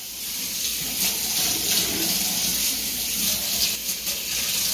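Steady rush of water running from a tap, with a short knock near the end.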